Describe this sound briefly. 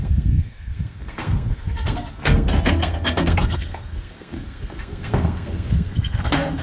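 Goats bleating several times, mixed with knocks and rattles from a sheet-metal barn door as its latch is worked and the door swung open.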